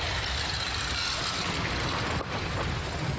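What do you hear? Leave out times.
A motor or engine running with a steady drone and a high whine.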